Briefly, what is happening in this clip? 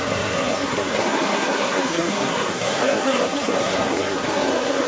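Electric blower motors of homemade hovercraft running, a steady loud drone of several motors with overlapping pitches that shift slightly.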